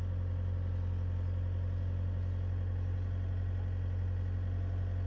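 Excavator's diesel engine idling steadily, a constant low hum, while the hydraulic rock breaker sits still on the fence post without hammering.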